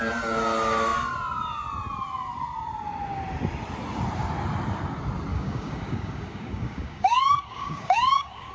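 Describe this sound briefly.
Fire engine siren wailing in long rising-and-falling sweeps.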